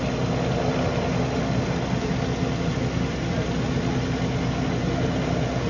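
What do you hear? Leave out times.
An engine idling steadily: an even, low hum that holds the same pitch throughout.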